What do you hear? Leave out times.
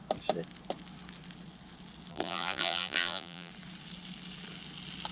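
Butter melting and sizzling in a frying pan on a camping stove.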